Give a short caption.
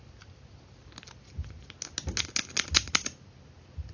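Hard plastic lip gloss tubes clicking as they are handled, a few separate clicks early.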